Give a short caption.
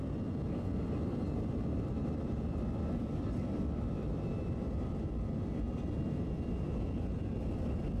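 Airbus A320 cabin sound from beside the wing, where its CFM56-5B engines run.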